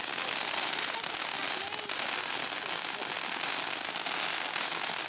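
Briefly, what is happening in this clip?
Ground fountain firework spraying sparks with a loud, continuous rush of crackling.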